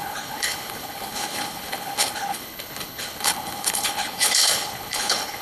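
Steel saw chains clinking against a chainsaw bar and its metal hooks as they are hung by hand: a single light click, then a quick run of sharper metallic clicks about four to five seconds in. A faint steady whine runs underneath.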